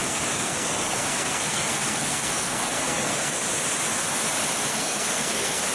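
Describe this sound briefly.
Waterfall pouring into a rock plunge pool: a steady, even rush of falling water.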